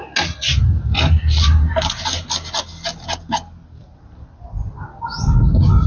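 Kitchen knife scraping along a small fish on a wooden chopping board, a quick run of short rasping strokes for about three seconds. After a lull about three and a half seconds in come duller, lower knocks of the fish and board being handled near the end.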